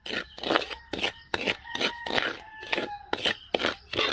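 Metal spatula scraping and stirring dry rice grains in a hot pan, about two to three scraping strokes a second: the rice is being dry-roasted until it browns and blackens for rice coffee.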